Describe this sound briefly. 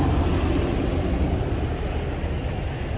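A road vehicle passing.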